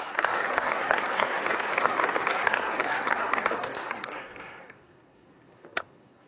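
Audience applauding for about five seconds, then dying away, followed by a couple of isolated light knocks.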